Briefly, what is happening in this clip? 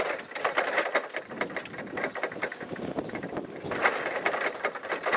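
Forklift on the move.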